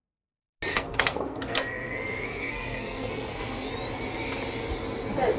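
Silence for about a second, then a few clicks and a steady hum with a high whine that rises steadily in pitch; a voice begins near the end.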